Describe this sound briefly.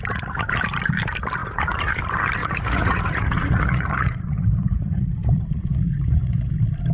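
Underwater sound on a spearfisher's camera: faint crackling and clicks.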